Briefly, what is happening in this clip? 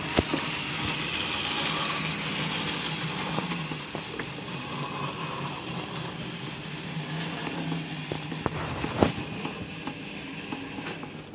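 Model train running on the layout's track.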